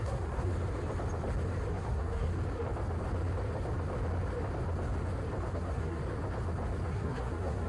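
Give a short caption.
Coal-laden freight wagons of a long train rolling past at speed, a steady noise of steel wheels on rails with a few faint clicks.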